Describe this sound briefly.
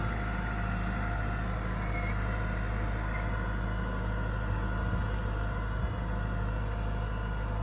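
New Holland Ford 7740 tractor's diesel engine running steadily under load, pulling a four-furrow plough.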